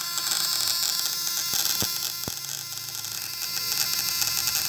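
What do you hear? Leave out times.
Homemade 12-volt high-voltage shocker buzzing loudly and steadily as its vibrating contact-breaker points drive the coil, which makes sparks jump between the output wires. The buzz swells and eases in loudness.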